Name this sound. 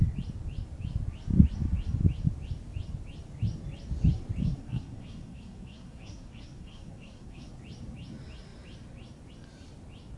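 animal chirping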